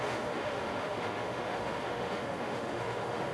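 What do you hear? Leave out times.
Metal lathe running at a slow spindle speed, about 280 RPM: a steady motor and drive hum as a straight-fluted chucking reamer is fed gently into a brass workpiece.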